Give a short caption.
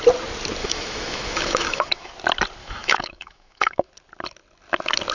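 Water sounds picked up by a snorkeller's camera under water.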